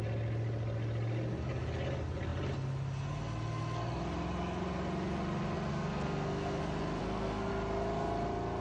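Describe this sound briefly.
Motorboat engine speeding up under way.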